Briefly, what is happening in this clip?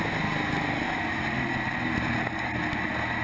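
Onboard sound of an SK modified race car's V8 engine under race power, its pitch rising and falling in cycles as the car runs laps. Other modifieds close by in the pack add their engines, and a steady high whine runs under it all.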